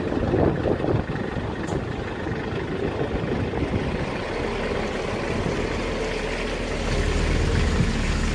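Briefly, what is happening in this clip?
Kia Bongo III wrecker truck's engine idling while the hydraulic underlift boom is lowered and unfolded from the rear controls, with a few short clanks along the way.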